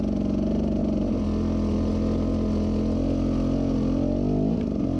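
KTM EXC 300's single-cylinder two-stroke engine idling steadily, with a quick rise and fall in revs near the end as the throttle is blipped.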